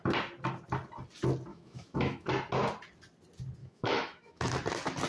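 Tarot cards being shuffled by hand: an uneven run of quick papery snaps and slaps, several a second, with short pauses.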